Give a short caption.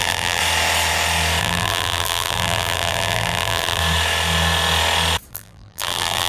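Cordless pressure washer running and spraying water onto a wire grill grate: a motor hum under the hiss of the jet.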